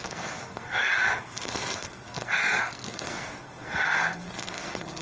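A woman breathing forcefully in time with side crunches, one breath about every second and a half.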